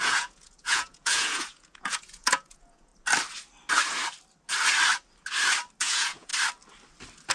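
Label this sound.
trowel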